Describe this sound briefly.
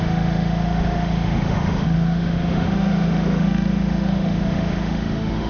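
Sailboat's engine running steadily under way.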